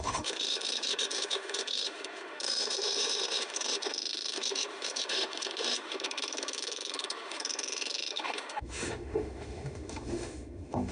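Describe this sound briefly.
Knife blade shaving and scraping a green wooden axe handle.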